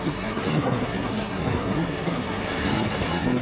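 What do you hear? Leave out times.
Wind buffeting the microphone over a steady rumble of road traffic.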